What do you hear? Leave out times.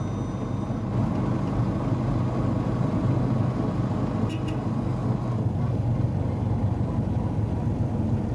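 Engine and road noise of a moving vehicle, heard from inside its open-sided passenger compartment: a steady low engine drone with a faint whine that rises and falls.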